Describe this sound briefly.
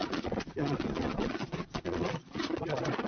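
Busy, irregular scraping and crackling with many quick clicks: hand work on the truck's rusted sheet metal and the loose rust and dirt behind the panel, with no power tool running.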